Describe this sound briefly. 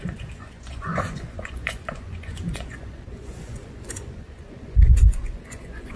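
A Pomeranian chewing and biting pieces of a soft pancake-style dog treat, with many small wet clicks and smacks of its jaws and licking of its lips.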